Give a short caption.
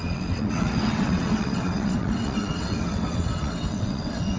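MBTA Green Line light-rail train running along the tracks, its wheels squealing in several high tones that wander in pitch over the rumble of the wheels on the rails.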